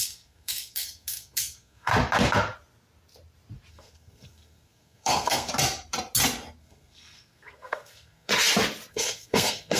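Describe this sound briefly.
Wire whisk and spoon clicking and scraping against a plastic mixing bowl as a very thick dough is stirred.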